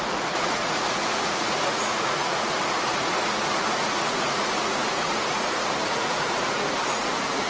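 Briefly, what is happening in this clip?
Waterfall.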